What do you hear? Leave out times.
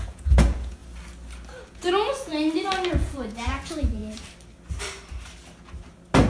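Plastic water bottle being flipped and thudding down again and again, about ten sharp knocks and clatters spread out.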